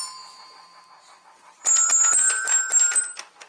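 Toy xylophone bars struck: one ringing note at the start, then a quick, uneven run of about eight strikes about two seconds in, each note ringing on briefly.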